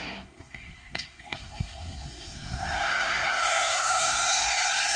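A car's tyres squealing loudly and steadily as it slides through a corner, starting about three seconds in. Before that, its engine note fades out within the first half second.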